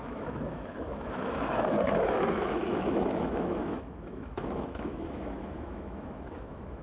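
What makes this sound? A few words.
skateboard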